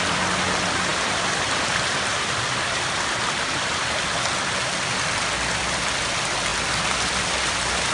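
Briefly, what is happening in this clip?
Muddy floodwater rushing fast across pavement and around a fire hydrant.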